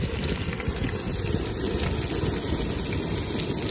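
Canister backpacking stove burning steadily under a frying pan, its burner roar mixed with the high hiss of trout fillet and potatoes sizzling in oil.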